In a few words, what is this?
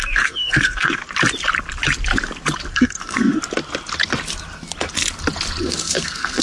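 dog drinking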